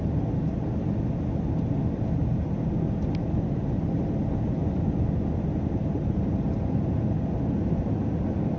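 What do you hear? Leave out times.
Truck engine and tyre noise heard from inside the cab while driving on the highway, a steady low drone.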